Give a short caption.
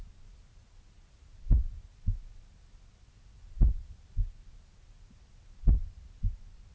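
A human heart heard through a stethoscope chestpiece on the chest.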